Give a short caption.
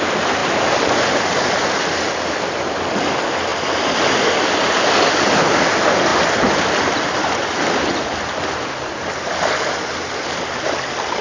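Surf washing against a jetty.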